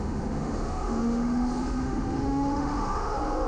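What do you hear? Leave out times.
Porsche engine heard from inside the car on track, pulling steadily with its note slowly rising.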